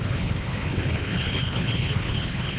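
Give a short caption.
Motor-scooter traffic crawling in a jam: a steady low engine rumble from many idling and creeping scooters.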